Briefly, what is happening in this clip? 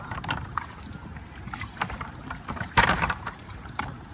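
Scuffs and sharp knocks as people climb from a rock into an inflatable rubber raft.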